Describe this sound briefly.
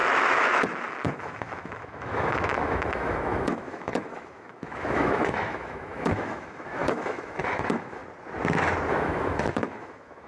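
Fireworks display.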